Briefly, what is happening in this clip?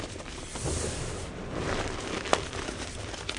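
Reformed gym chalk being crushed and rubbed between two hands: a continuous gritty crumbling and crunching as the chalk breaks into powder.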